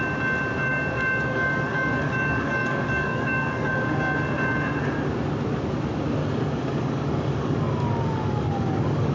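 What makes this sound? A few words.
train horn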